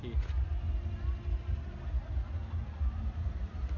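A low, uneven rumble of wind buffeting the microphone. A word is spoken at the very start.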